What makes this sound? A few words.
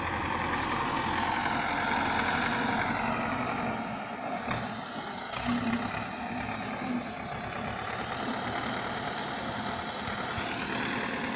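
engine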